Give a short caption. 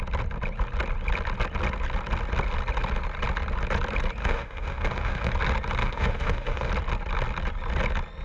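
Radio-controlled car driving, heard from a GoPro mounted on it: a steady rumble of tyres and drivetrain over the ground.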